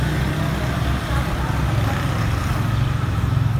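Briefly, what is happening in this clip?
A motor vehicle engine running close by.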